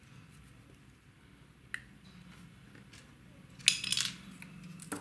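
Small clicks and taps from handling a mini RC car chassis and its small metal parts, with a short, louder metallic clatter about three and a half seconds in as a hand tool is set down on the cutting mat.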